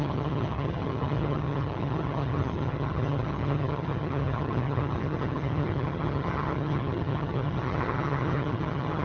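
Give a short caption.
Truck engine running steadily as it powers the truck-mounted UNIC crane lifting a crated air conditioning unit. A constant low hum with no revving or pauses.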